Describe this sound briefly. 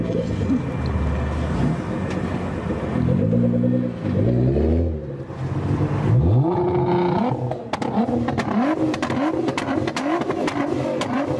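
Nissan GT-R R35's twin-turbo V6 revved hard while stationary, in quick blips that climb and drop away with sharp crackling from the exhaust between them.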